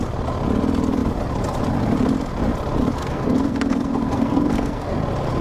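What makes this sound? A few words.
dirt bike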